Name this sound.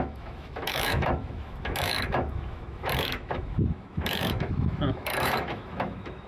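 ratchet wrench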